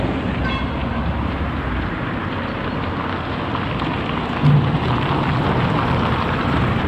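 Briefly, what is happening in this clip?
Construction-site diesel machinery and traffic noise, a steady even hiss and rumble.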